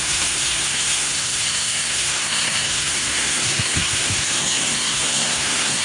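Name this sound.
texture sprayer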